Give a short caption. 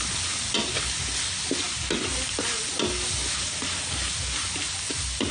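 Small crabs and greens sizzling in oil in a steel wok, stirred with a spatula that knocks and scrapes against the pan in irregular sharp clicks.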